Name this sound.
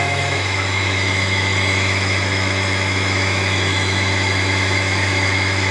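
CNC router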